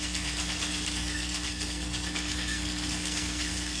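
Ice rattling inside a stainless steel cocktail shaker, shaken hard in a fast, even rhythm of several strokes a second to chill and mix the cocktail.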